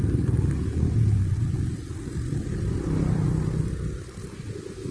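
Honda GX35 four-stroke string-line brush cutter running, mixed with the engines of motorcycles and cars passing close by. The loud, low rumble eases off somewhat in the second half.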